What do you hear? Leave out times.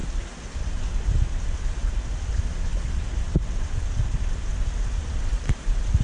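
Wind buffeting the camera microphone.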